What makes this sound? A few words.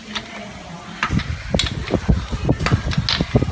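diesel engine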